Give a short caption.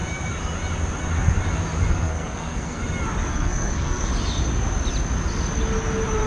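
Outdoor ambience.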